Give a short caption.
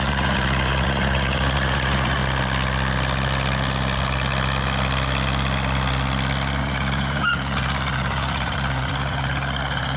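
Ford 971 tractor's four-cylinder diesel engine running steadily under load while pulling a three-bottom plow.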